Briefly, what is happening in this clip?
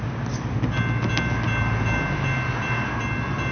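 A low engine rumble whose pitch sinks slowly.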